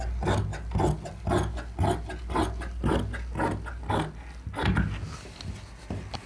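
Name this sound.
scissors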